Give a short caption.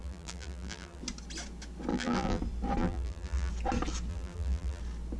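Light clicks, taps and scrapes as the rear wheel of a 2015 Ducati Hyperstrada is handled and slid onto its single-sided swingarm hub, lining the hub's splines up with the holes in the wheel.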